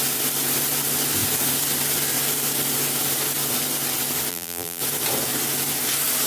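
Onion-tomato masala with a water-soaked spice paste sizzling steadily in hot oil in a steel kadhai, with a low steady hum underneath.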